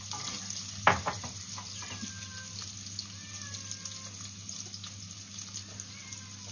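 Chopped garlic sizzling steadily in hot oil in a stainless steel pan as it is sautéed. Early on a wooden spatula scrapes and stirs, and there is a loud knock about a second in.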